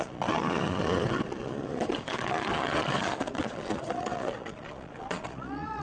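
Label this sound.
skateboard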